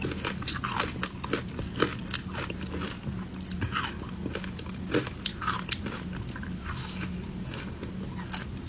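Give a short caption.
Biting and chewing through chunks of frozen ice coated in matcha powder: repeated sharp crunches and crackles of ice breaking between the teeth, irregular and continuing throughout.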